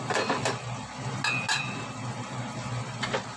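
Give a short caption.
Stainless-steel pot lid being lifted off and set aside: two knocks.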